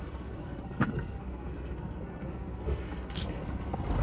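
Small fishing boat's engine running at a low, steady idle, with a few short knocks of gear being handled on board. About four seconds in, the engine is throttled up and runs much louder.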